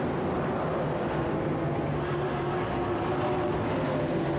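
Race trucks' engines running hard at speed around a dirt oval, a steady loud engine drone with pitch lines that drift slightly.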